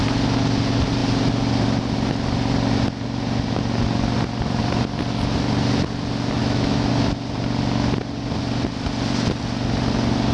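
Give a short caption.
Yamaha Wildstar XV1600's air-cooled V-twin engine running steadily at highway cruising speed, with wind buffeting the microphone.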